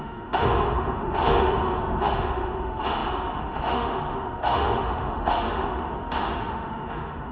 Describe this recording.
Wind in a construction barrier, an old thread hits the grid. Audiotalaia contact microphones.